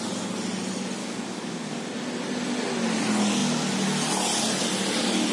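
Street traffic: a steady road noise, with a vehicle engine passing that grows louder about halfway through.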